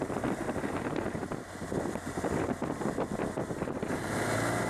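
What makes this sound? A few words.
motorcycle wind noise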